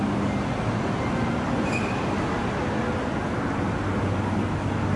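Kintetsu electric train approaching on curved track, a steady rumble of wheels and running gear with a low motor hum. A brief high-pitched tone sounds about two seconds in.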